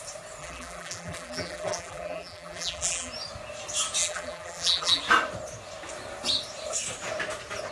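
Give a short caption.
Small birds chirping and tweeting from a bird video played through a tablet's small speaker, over a steady hum.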